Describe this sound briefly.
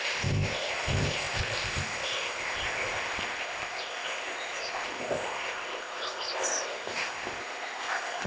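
Steady rush of a broad, muddy river flowing.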